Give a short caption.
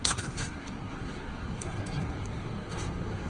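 Metal chopsticks clicking and scraping against an aluminium mess tin as rice is picked up and eaten, in irregular sharp clicks and short scrapes over a steady low background noise.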